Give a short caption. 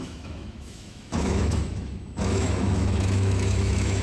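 GUTE SGW16D CNC stirrup bending machine straightening and feeding steel coil bar through its roller sets, running with a steady mechanical noise and a low hum.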